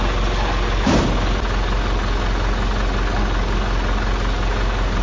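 Truck engine running steadily at a low idle, with one sharp knock about a second in.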